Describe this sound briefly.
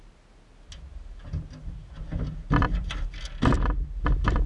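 Irregular knocks, scrapes and thumps on a pickup truck's sheet-metal bed, from boots shifting on it and a dead deer being dragged up over the tailgate, with a low rumble underneath.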